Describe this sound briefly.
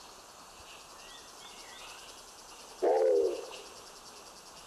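Nicobar pigeon calling.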